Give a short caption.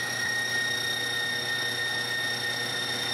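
KitchenAid Professional 5 Plus stand mixer running on high speed, its wire whip beating mashed potatoes to whip air into them. The motor gives a steady high-pitched whine.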